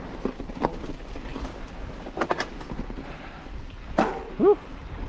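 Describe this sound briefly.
Santa Cruz Bronson C carbon full-suspension mountain bike rolling down a dirt trail: tyres rumbling over the ground, wind buffeting the microphone, and rattles and clicks from the bike.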